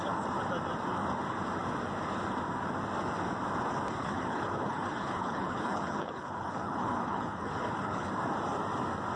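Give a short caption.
Wind rushing over the microphone and road noise from a car driving with its window open, a steady rush.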